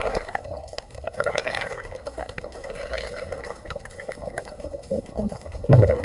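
Air bubbles rushing and gurgling past an underwater camera, in irregular surges, loudest near the end.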